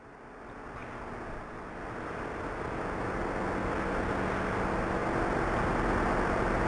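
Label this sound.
rumble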